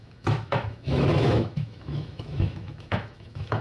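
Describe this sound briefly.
Plastic bottom cover of an HP Pavilion Gaming 15 laptop being pressed down around its edges, its clips snapping into place as a string of sharp clicks and knocks.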